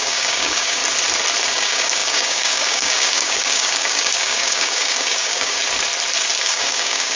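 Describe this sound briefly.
Sliced beef searing in hot oil in a frying pan: a steady sizzle full of fine crackling.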